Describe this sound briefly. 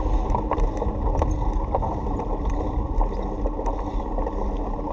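A bicycle ridden along a concrete sidewalk, heard through a camera mounted on the bike: a steady rumble with many small rattles and clicks from the bike.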